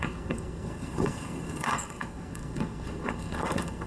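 A small bunch of keys jangling and clicking as a key is fitted into a key switch on a plastic toolbox lid and turned. It comes as a handful of separate clicks, the sharpest a little under two seconds in.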